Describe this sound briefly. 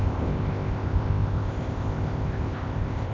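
Steady road traffic noise with a low engine rumble.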